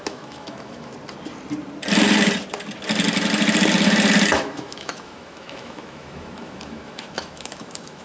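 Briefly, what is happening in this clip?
Industrial sewing machine stitching in two short runs.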